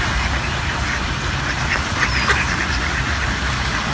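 Ducks quacking a few short times, bunched about one and a half to two and a half seconds in, over a steady low rumble.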